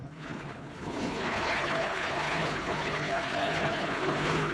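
Mercedes-AMG SL roadster driven hard on a track, its engine revving up and down while the tyres squeal and skid, building about a second in.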